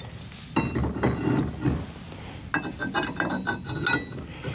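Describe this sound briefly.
Bulletproof adjustable drop hitch being reset: its pins are pulled and the ball mount is shifted and lowered to bring the 2-inch ball into use. Irregular metal clicks, clinks and scraping rattles come in several clusters.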